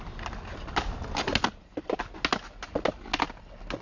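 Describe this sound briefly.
Skateboard wheels rolling over pavement: a steady rumble.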